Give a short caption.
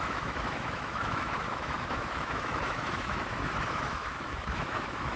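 Yamaha Lander 250's single-cylinder engine running steadily under a rush of wind and road noise as the motorcycle rides at speed.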